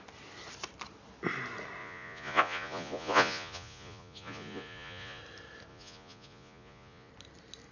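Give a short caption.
Small handling noises of paper and a pair of glasses: scattered soft rustles and short clicks.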